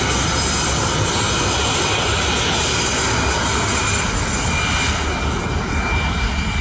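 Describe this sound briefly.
Airliner engines at high power, loud and continuous with a deep rumble.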